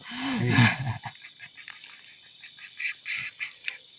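A man's wordless, animal-like vocal sound: a pitched cry that bends up and down for about a second, followed by softer, breathy noises.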